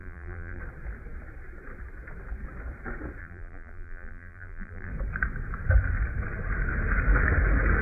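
Boat on open water: a steady rumble of wind and water noise with no clear engine tone, growing louder about five seconds in, with a single thump near six seconds.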